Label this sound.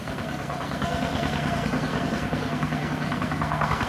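rooster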